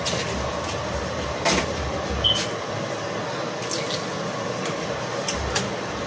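Kitchen handling clatter: a few light knocks and clicks as things are moved at the counter, the loudest a sharp knock about one and a half seconds in, then a short ringing clink, over a steady background noise.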